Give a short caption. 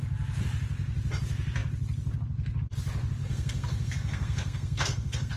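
Farm tractor engine running steadily under load, with rattling clicks.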